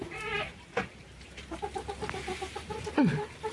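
Domestic hens clucking in a poultry shed: a short call, then a quick run of low clucks, ending in a louder squawk that drops sharply in pitch near the end.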